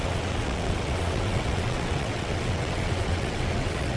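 River rapids and a low waterfall rushing over rock ledges: a steady, loud roar of water.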